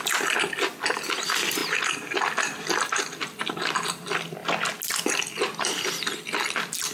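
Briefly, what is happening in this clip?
Close-miked mouth sounds of a person eating spicy ramyeon and steamed dumplings: steady chewing, lip smacks and bites into a dumpling.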